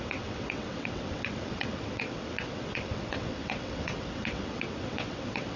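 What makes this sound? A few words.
patting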